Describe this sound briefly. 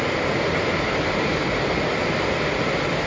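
Steady rumble of a Washington Metro 7000-series railcar heard from inside the car as the train rolls along a station platform, pulling in to stop.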